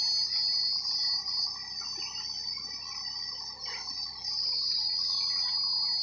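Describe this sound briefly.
Tractor-mounted backhoe loader digging a trench: a steady high whine from the running machine, shifting slightly in pitch as it works, with scattered knocks and scrapes as the bucket breaks through the soil and clods.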